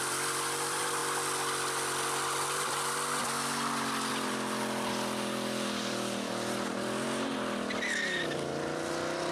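A car doing a burnout: the engine is revved up and held at high revs while the rear tyres spin and squeal. Near the end the revs dip and climb again as the car pulls away.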